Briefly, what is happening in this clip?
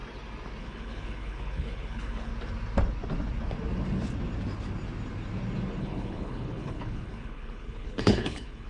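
Street ambience with a steady low rumble, broken by scattered short knocks and clatters as curbside junk is handled.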